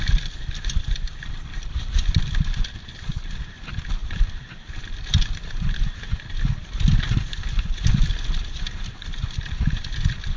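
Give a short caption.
Mountain bike ridden fast down a dirt trail, with uneven wind rumble on the camera microphone and tyre noise. The bike knocks and rattles repeatedly as it goes over bumps.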